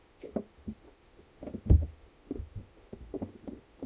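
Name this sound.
underwater knocks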